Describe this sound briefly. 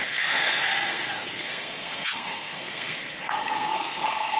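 Slurping sips of a drink from a metal cup: several separate wet, throaty sucking noises.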